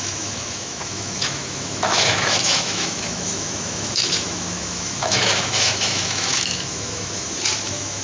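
Coarse rock salt spooned from a plastic spoon into an aluminium pressure cooker of raw peanuts in water: several brief scrapes and pattering drops, with gaps between scoops.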